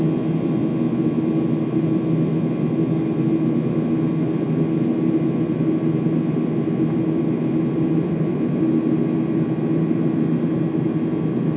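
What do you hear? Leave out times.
Boeing 737-900 heard inside the passenger cabin beside the wing during climb-out: the CFM56-7B turbofans and rushing airflow make a steady drone with a few held tones in it.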